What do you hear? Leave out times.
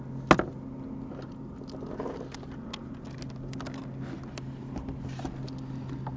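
Clicks and knocks from hands handling a fluke and a tape measure on a plastic kayak deck.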